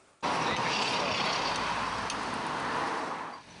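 Steady road traffic noise, starting about half a second in after a brief silence and fading out near the end.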